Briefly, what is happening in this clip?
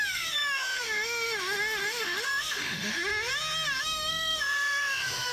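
Straight cutoff tool's abrasive wheel whining as it cuts through a rusted sway bar end link.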